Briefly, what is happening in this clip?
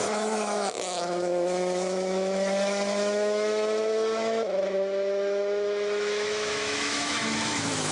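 Turbocharged four-cylinder WRC Rally1 rally cars at full throttle on a tarmac stage.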